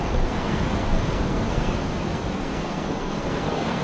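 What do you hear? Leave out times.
Surf breaking and washing up a sandy beach in a steady wash that swells and eases. Wind buffets the microphone at times.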